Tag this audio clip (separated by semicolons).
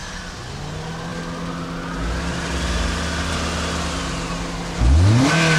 car; drive; engine; motor; starting